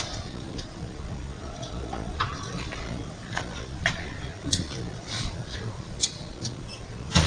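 Irregular light clicks and knocks of spring test clamps and cables being handled, with a short clatter near the end, over a steady low hum.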